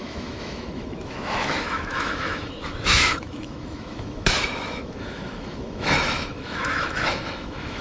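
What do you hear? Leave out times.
A man breathing hard.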